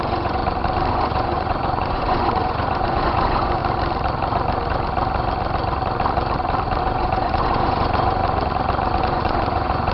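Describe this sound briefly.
Moped's small two-stroke engine idling steadily while the bike stands still.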